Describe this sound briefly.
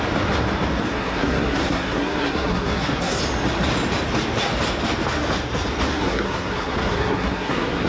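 Freight train's open-top hopper cars rolling past close by: a steady rumble of steel wheels on rail, with scattered clacks as the wheels cross rail joints.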